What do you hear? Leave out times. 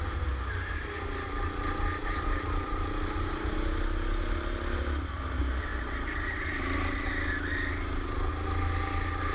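Go-kart engine heard from the kart itself, its pitch climbing slowly along a straight.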